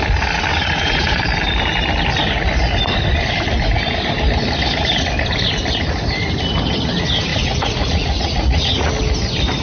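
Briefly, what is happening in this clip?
Small birds chirping and singing over a steady outdoor background noise.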